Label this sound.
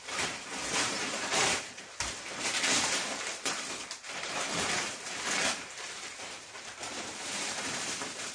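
wrapping paper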